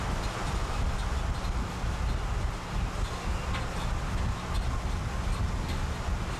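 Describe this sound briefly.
A boat's engine running steadily under way, a low steady hum under a broad rushing noise, with wind buffeting the microphone.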